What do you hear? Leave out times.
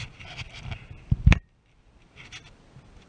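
Handling noise as a hooked pike is lifted from the water and held: irregular scraping and knocking.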